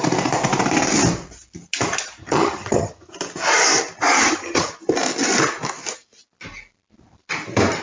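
Utility knife slicing through packing tape on a cardboard case, a dense scraping rasp, followed by a series of rustles and scrapes as the cardboard flaps are pulled open and folded back, with one last scrape near the end.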